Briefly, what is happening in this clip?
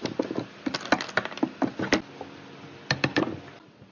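A power tool working wood.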